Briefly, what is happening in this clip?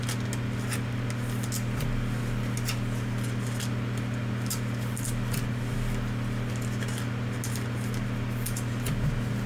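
Trading cards being handled and sorted.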